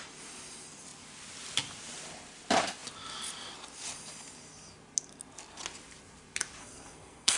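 Light handling noises on a workbench: scattered clicks, taps and rubbing as a tube of adhesive is picked up and uncapped, with sharper knocks about two and a half seconds in and again near the end.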